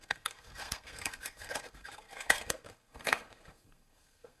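Hands handling a cardboard trading-card display box: scattered rustles, scrapes and light taps of the cardboard, with two sharper knocks a little after the middle.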